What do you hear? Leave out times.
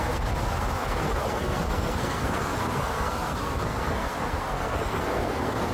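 Storm rain falling steadily, with wind gusting over the microphone in a low, uneven buffeting.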